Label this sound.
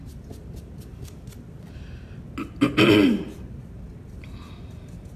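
throat clearing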